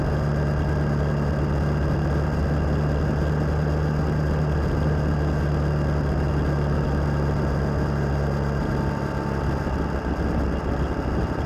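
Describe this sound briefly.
Suzuki DL650 V-Strom's V-twin engine running steadily at cruising speed, with wind and road noise.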